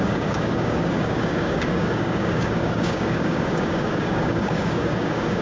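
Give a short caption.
Steady low rumble of a Kombi van's engine idling, heard from inside the cabin, with a few faint high ticks here and there.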